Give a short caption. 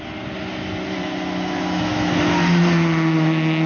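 Citroën Saxo VTS rally car's four-cylinder engine racing hard.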